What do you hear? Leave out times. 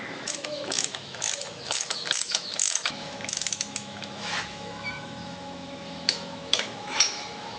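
Ratchet wrench clicking in quick runs while tightening bolts on an air-cooled motorcycle cylinder head.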